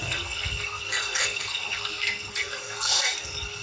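Pressure washer jet spraying water onto concrete and a chain-link fence: a steady hiss with a few sharp spatters, the loudest about three seconds in.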